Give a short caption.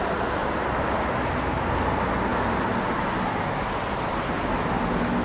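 Boeing KC-135R Stratotanker's four CFM56 (F108) turbofan engines running steadily as the tanker lands and rolls out down the runway.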